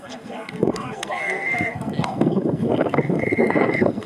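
Referee's whistle blown twice, a steady shrill blast of about half a second and then a longer one near the end, over players' shouting voices; these are plausibly the full-time whistles.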